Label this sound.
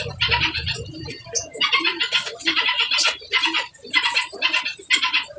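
bird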